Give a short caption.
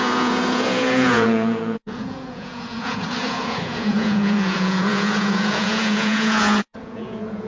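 A succession of rally cars taking a tight hairpin, each engine revving hard and rising and falling in pitch through the gear changes as the car accelerates out of the corner.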